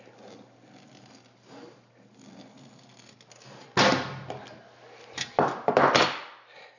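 A hand saw and a bar clamp worked on a rubber lacrosse ball on a stone counter: faint scraping for a few seconds, then from about three and a half seconds in several loud rasping strokes and knocks.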